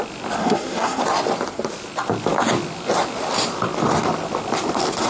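Fingers scratching and picking at the end flap of a long cardboard box to pry it open: irregular light scrapes and clicks.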